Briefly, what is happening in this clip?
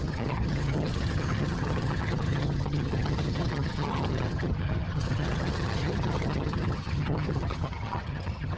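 Wind rushing over the camera microphone on a mountain bike riding fast down a dirt trail, with the bike rattling over bumps.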